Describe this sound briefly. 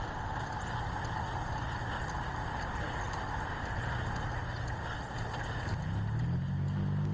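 Motor vehicle running with steady engine and road noise.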